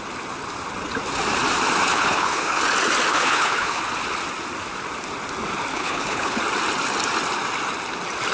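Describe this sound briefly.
Ocean surf on a beach.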